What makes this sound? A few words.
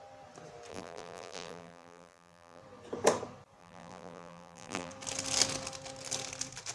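plastic bag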